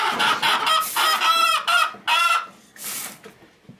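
Chickens calling loudly: clucking and squawks, with a rooster's crow among them, over the first two and a half seconds. A short rustle follows a little after three seconds.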